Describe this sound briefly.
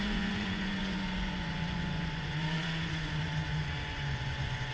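Arctic Cat snowmobile engine running under way, its pitch rising and falling several times with the throttle. A steady rushing hiss runs underneath it.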